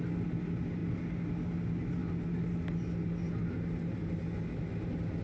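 Steady cabin drone inside a Boeing 737-800 taxiing on idle engines: a strong low hum over a rumble.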